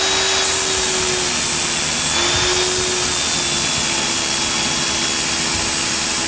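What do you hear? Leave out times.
Power sanding of a rusty steel knife blade. First a handheld angle grinder with a sanding pad works the blade with a loud hiss.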